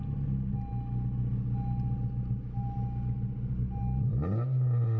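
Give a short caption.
9th-generation Honda Civic Si's K24 four-cylinder idling, heard from inside the cabin.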